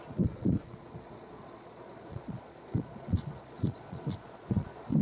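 Wind gusting against the microphone in irregular low rumbles, loudest about half a second in and near the end, over a steady, high, thin tone.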